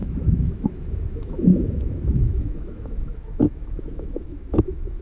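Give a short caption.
Underwater sound picked up by a submerged camera: a low, muffled rumble of moving water with scattered sharp clicks and crackles, and a few louder swells.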